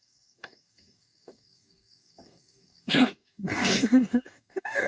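A few faint clicks, then about three seconds in a man suddenly breaks into loud laughter, with short breathy laughs that rise and fall in pitch.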